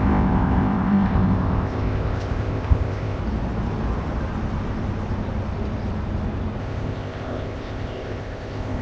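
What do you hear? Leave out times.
Slow city-street traffic: car engines idling and pulling away, their revs rising briefly a few times. Among them is a Ferrari California T's twin-turbo V8 creeping in the queue.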